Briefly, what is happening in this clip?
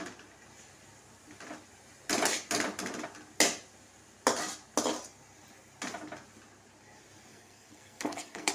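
Slotted metal spatula scraping and clinking against a metal kadai while stir-frying moringa leaves, in irregular bursts with short pauses between them.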